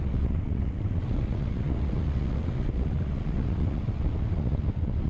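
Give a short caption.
Steady wind buffeting the microphone, a constant low rumble with hiss above it.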